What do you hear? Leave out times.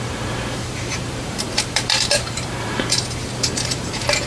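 Small sharp clicks and taps of a floppy disk drive's metal and plastic parts being handled and prodded while trying to pop a piece off.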